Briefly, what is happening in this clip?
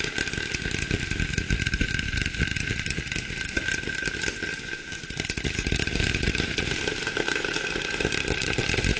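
Fast fingertip tapping processed with heavy echo and reverb, blurring into a dense, continuous rattle.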